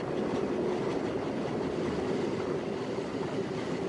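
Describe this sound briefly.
CBTU Série 900 electric multiple-unit train running on the track, heard from inside the car.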